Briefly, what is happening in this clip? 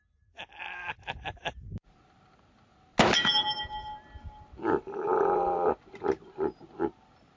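Shots from a .22 revolver and the clank of the bullets striking hanging steel plate targets, several times.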